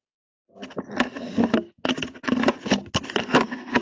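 A sheet of paper being folded and creased by hand, rustling with rapid sharp crackles. It starts about a second in, after a silent moment.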